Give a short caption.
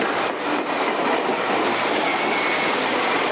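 KRL Commuterline electric commuter train running past close by, with a steady rumble and the wheels clattering over the rail joints.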